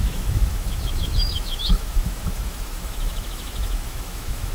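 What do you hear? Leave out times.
Uneven low wind rumble on the microphone.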